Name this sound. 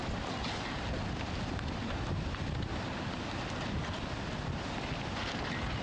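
floodwater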